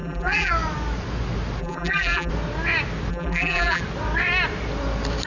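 Domestic cat meowing five times in short calls, each rising and falling in pitch, with a sharp click near the end.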